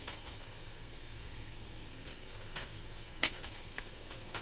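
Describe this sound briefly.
An open umbrella being pawed and batted by a kitten: irregular light clicks, taps and rustles from the canopy and ribs, in scattered clusters, over a steady low background hum.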